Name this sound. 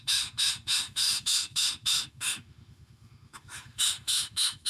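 coucal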